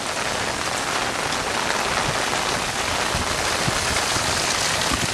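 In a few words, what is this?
rain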